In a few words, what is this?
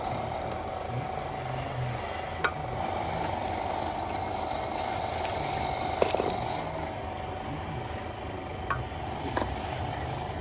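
electric motor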